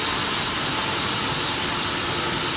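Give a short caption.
Bubble-film making machine running with a steady mechanical hum and hiss.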